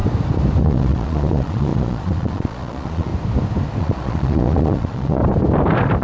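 Wind buffeting a tablet's built-in microphone in uneven gusts, a low rushing noise that is strongest about half a second in and again near the end.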